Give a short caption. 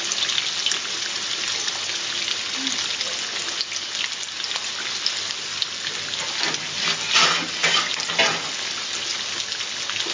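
Soy-sauce-marinated beef slices frying in a wok, with a steady sizzle and crackle.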